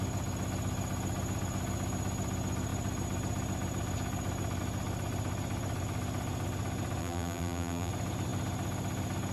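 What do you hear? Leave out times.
Hotpoint Ultima WT741 washing machine running its final spin with a load of towels, the motor and drum giving a steady hum and vibration. The load is unbalanced and the drum's shock absorbers have come off.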